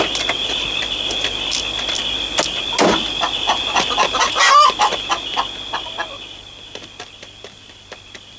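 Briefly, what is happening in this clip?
Hens clucking in a farmyard.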